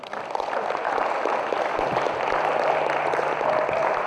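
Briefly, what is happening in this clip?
Audience applauding.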